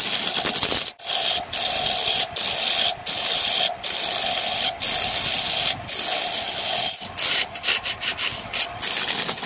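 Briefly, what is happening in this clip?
Wood lathe spinning a rough wooden blank, its motor humming.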